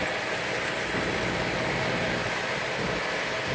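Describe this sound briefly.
Engine of a cable-ploughing rig running steadily under load as the plough draws plastic pipe into the ground.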